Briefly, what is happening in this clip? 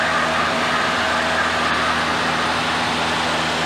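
Steady drone of a light high-wing airplane's engine and propeller, heard from inside the cabin.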